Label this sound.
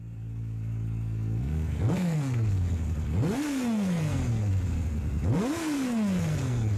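motorcycle engine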